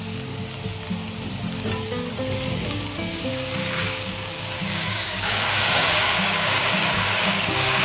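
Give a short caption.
Chopped garlic and onions sizzling in hot oil in a stainless steel pan, stirred and scraped with a wooden spatula.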